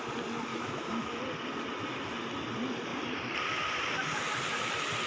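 Rushing water of a rocky stream tumbling over boulders below a waterfall: a steady rush that grows louder and brighter about three and a half seconds in.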